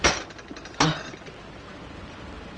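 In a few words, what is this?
knock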